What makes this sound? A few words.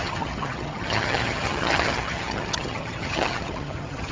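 wind and water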